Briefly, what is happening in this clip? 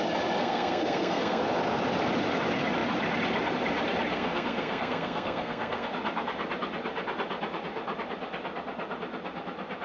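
A train of British Rail Mk1 coaches rolling past close by, wheels clattering over the rail joints.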